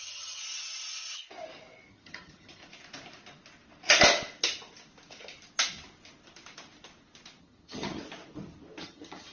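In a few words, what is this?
hair dryer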